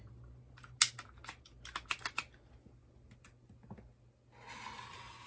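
Rotary cutter and clear acrylic quilting ruler working on a cutting mat: a run of light, separate clicks and taps as fabric is trimmed. A faint steady hiss comes in about four seconds in.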